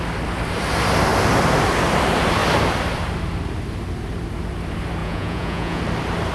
Penghu County, Taiwan - Sound of the waves
Sound of the waves
Zoom H2n MS +XY